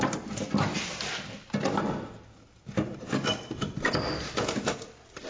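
Irregular knocking and rattling of metal parts on the underside of an electric kei mini truck as a hand works at them, with a couple of short high squeaks near the middle.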